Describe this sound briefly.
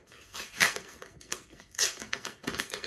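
Trading card pack wrapper crinkling and tearing as it is ripped open and the cards are pulled out, in several short rustling bursts.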